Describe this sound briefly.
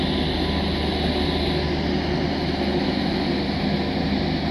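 Passing trains.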